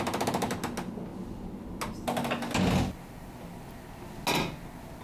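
A room door being shut: a quick run of clicks for about a second, then a loud thud about halfway through, and a shorter knock near the end.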